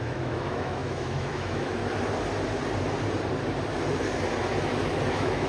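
Several dirt late model race cars' V8 engines running together as the pack circles the track, a steady, unbroken drone.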